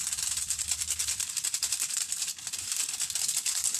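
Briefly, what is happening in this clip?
Granulated Magic Sarap seasoning shaken from a foil sachet onto raw shrimp in a bowl.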